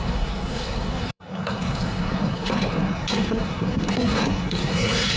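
A metal ladle clinking lightly against the side of a stainless-steel soup pot as it stirs and scoops the broth, a handful of separate clinks over a steady low hum.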